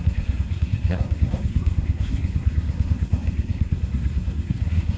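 An engine running steadily at idle, with a fast, even low throb.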